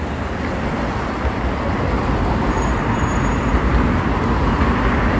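Steady city street traffic noise: a continuous rumble of passing vehicles with no single event standing out.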